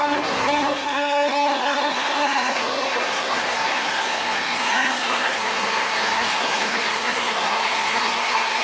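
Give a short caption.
Diesel locomotive of an express passenger train running through at speed.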